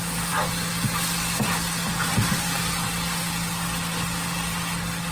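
Ground beef and onion frying in a skillet, a steady sizzle over a low hum, while a metal spoon stirs it and taps the pan a few times.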